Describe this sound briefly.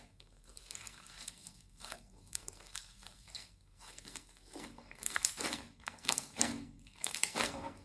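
Hands kneading and squeezing a crunchy slime studded with small beads, giving dense, irregular crackling and crunching as it is pressed and pulled.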